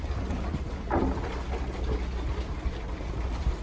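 Rain falling steadily: an even hiss with a low rumble underneath. A brief, short sound stands out about a second in.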